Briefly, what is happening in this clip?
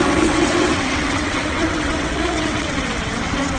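Several Pro Boat Recoil radio-controlled racing boats running at speed, their brushless electric motors whining in several steady tones that slide in pitch as the boats pass and turn.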